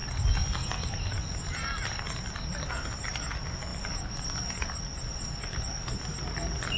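Insects calling: a steady high trill with a fast, rhythmic pulsed chirping above it, over a low rumbling background. A louder, lower-pitched steady trill sets in near the end.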